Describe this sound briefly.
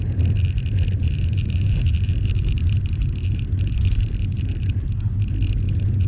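Steady wind rumble and road noise on a bicycle-mounted camera's microphone while riding, a deep even rumble with a constant hiss above it.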